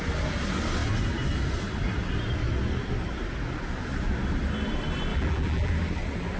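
City street traffic: a steady low rumble of passing cars, with faint voices in the background.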